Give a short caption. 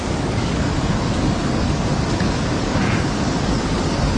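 Steady, even rushing noise of wind buffeting the microphone, with no distinct splash or other event standing out.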